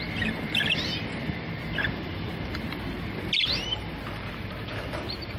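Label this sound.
budgerigar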